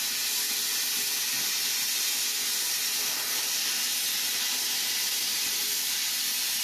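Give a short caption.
CNC plasma cutter torch firing and cutting sheet metal: a loud, steady hiss of the plasma arc and its air jet.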